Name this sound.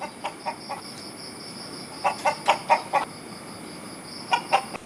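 chicken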